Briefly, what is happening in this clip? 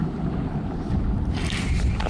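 Wind buffeting the camera's microphone, a steady low rumble, with occasional brief rustles of the rod and reel being handled.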